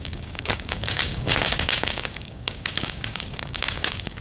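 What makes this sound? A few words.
crackling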